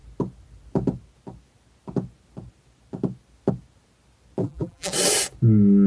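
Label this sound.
tapping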